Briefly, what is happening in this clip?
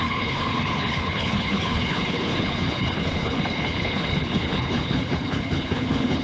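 Container freight wagons of a long goods train rolling past: a steady, loud rumble of wheels on the rails.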